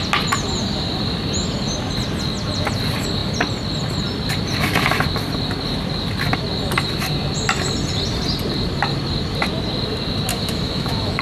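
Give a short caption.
Night crickets trilling steadily, with scattered sharp clicks and scrapes of chopsticks against a foil tray, over a low steady hum.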